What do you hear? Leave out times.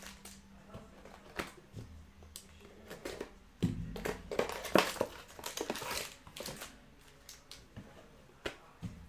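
Foil trading-card pack wrappers crinkling and rustling, with the cards being handled: a scatter of irregular, faint crackles and light scrapes as packs are opened.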